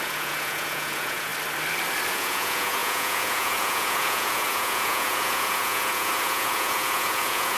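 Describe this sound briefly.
X'Air microlight aircraft engine and propeller running steadily on a static ground run, with a constant rush of air noise.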